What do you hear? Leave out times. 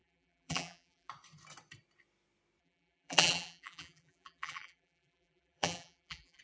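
Frozen strawberry slices dropped by hand into a food chopper's bowl, each landing with a hard clack.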